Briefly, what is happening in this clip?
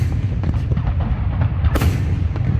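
Professional fireworks display: launches and shell bursts in quick succession, dozens of sharp bangs over a continuous low rumble.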